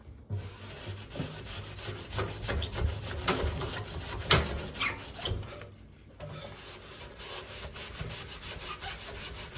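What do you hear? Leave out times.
Rubber-gloved hand scrubbing the inside walls of a stainless-steel toaster oven.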